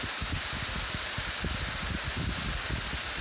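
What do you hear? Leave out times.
Waterfall streaming down a rock face and splashing into a pool, a steady hiss of falling water. Wind buffets the phone's microphone throughout in irregular low rumbling gusts.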